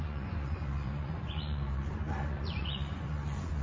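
A bird chirping twice, briefly, the second chirp falling in pitch, over a steady low hum.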